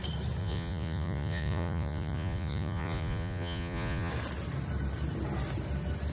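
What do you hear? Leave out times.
Stick arc welding on a steel excavator bucket: the electrode's arc crackling steadily, over a low steady hum.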